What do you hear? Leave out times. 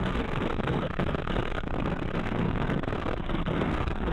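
Snowmobile engine running steadily at trail speed with a dense rush of noise.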